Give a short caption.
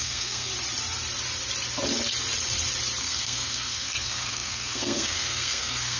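Potato cubes dropped into hot mustard oil and deep-frying in a pan.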